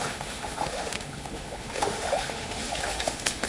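Rubber boots wading slowly through shallow water, sloshing and splashing in uneven steps.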